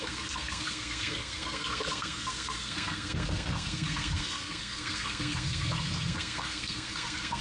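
Kitchen faucet running onto raw chicken pieces being rinsed by hand in a stainless steel sink: steady splashing, broken by small knocks as the meat is handled. A louder thump about three seconds in.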